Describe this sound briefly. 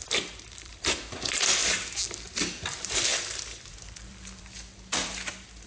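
Hands squeezing and kneading floam, slime packed with tiny foam beads, which gives off crunchy crackling in irregular bursts with short quiet gaps between.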